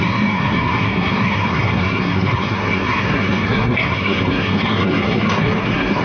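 Vintage-style amusement ride car driving slowly along its guide-rail track, heard from the seat: a steady low engine drone with rumble from the running gear, and a small clack about four seconds in.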